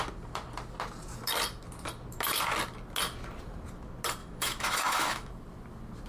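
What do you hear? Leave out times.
Small brass-plated metal handles, hinges and rosettes clinking as they are set down one by one into a plastic tub, a handful of separate clinks and short clatters.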